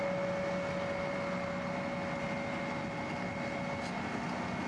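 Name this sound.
asphalt paver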